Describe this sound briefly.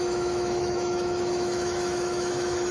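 Band saw running with a steady, even hum while its blade rips a hardwood board into ring-width strips.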